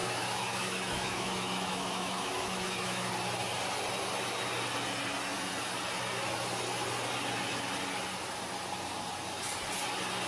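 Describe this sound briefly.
Kenmore upright vacuum cleaner running as it is pushed back and forth over carpet, its motor hum swelling and easing with each stroke.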